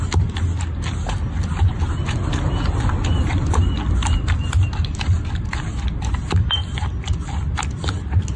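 Stone pestle pounding chilli curry paste in a stone mortar: steady repeated strikes about three a second, with one harder knock about six seconds in.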